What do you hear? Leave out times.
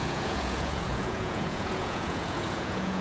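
City street traffic.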